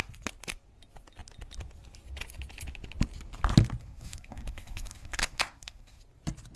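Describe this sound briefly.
Kinder Joy eggs being handled close to the microphone: their wrappers crinkle and tear, with many sharp clicks and taps of long fingernails on the plastic eggs and cardboard box.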